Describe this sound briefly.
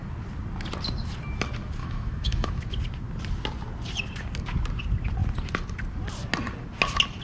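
Scattered sharp pops of pickleball paddles striking plastic balls and of balls bouncing on the hard court, at uneven intervals, over a steady low rumble.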